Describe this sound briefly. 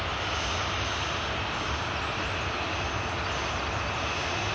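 Airliner engines running, a steady low rumble with a hiss that holds at an even level throughout.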